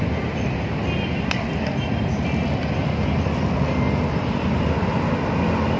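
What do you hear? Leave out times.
Outdoor background noise: a steady low rumble, with a few faint high chirps.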